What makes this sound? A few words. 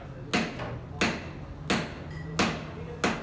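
hammer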